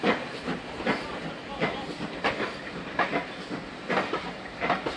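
Footsteps walking at a steady pace across a footbridge deck, about one and a half steps a second, over a steady hiss.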